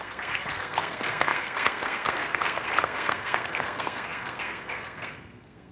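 Audience applauding, a dense patter of many hands clapping that fades out about five and a half seconds in.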